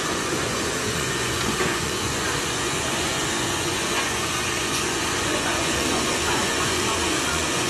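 Handheld hair dryer blowing steadily, a constant even rush of air with no change in speed.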